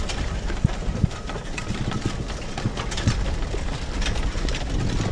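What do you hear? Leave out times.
Horse-drawn carriage ambience: a horse's hooves clip-clopping and the carriage rumbling along.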